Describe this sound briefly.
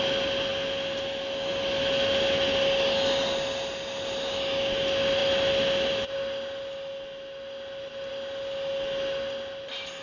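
Vacuum cleaner running, a steady motor whine over rushing air.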